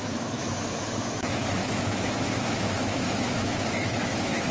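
Water rushing over a small rocky cascade in a stream, a steady rush that grows louder about one and a half seconds in.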